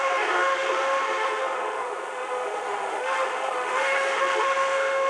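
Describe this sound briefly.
Central Railroad of New Jersey three-chime steam whistle blowing long blasts of one steady chord.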